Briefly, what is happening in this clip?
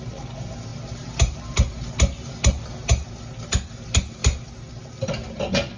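A kitchen utensil knocking against a bowl while potatoes are mashed.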